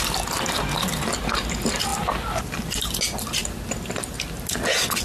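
Close-up eating sounds of two people chewing food: mouth noises and lip smacks as a string of short, irregular clicks, with a slightly louder one near the end.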